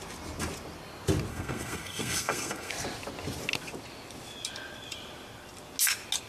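Aluminium Sprite can being opened by its pull tab: a loud sharp crack with a short hiss, followed quickly by two smaller clicks, near the end. Before it, faint rustling and light knocks, with a few faint bird chirps.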